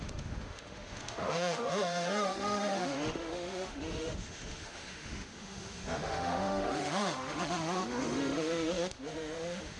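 85 cc two-stroke motocross bike engine, heard on board, revving hard and quickly up and down with the throttle. It comes on strong about one and a half seconds in and again past the middle, with a lower rumble between.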